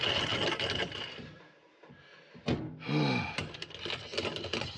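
Hand-cranked burr coffee grinder crunching through beans, the grinding dying away about one and a half seconds in. A sharp click comes near the middle, followed by a few lighter clicks and knocks.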